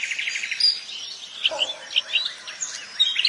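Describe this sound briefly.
A chorus of birds: many small birds chirping and twittering continuously.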